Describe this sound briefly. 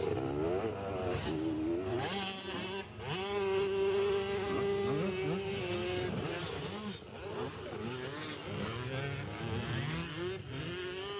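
Several motocross bikes revving and accelerating, their engine notes overlapping and rising in pitch over and over, dropping back between rises as they go up through the gears.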